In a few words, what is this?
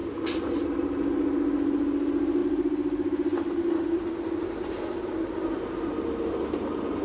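grinder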